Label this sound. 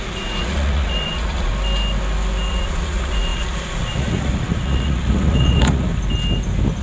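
reversing alarm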